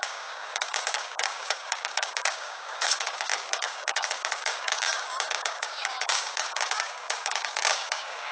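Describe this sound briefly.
Fireworks crackling.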